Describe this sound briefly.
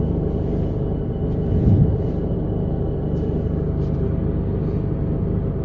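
Honda Civic engine idling steadily, heard from inside the cabin, with a few soft knocks.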